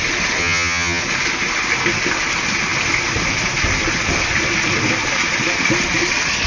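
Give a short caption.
Climbing perch (koi) fingerlings splashing and flapping in a shallow metal basin of water as a hand stirs and scoops them.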